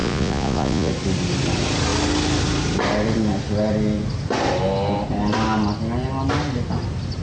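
People talking, with the words unclear, from about two and a half seconds in. Before that, a hissing noise swells and fades.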